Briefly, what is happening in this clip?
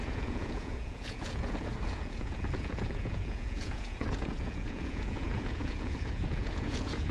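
Mountain bike riding down a wet forest dirt trail: tyres rolling over the ground and the bike rattling, with a sharp knock now and then over bumps, and wind buffeting the camera microphone.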